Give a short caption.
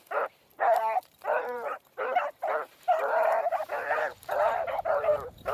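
Beagle giving tongue while working a scent line through the grass.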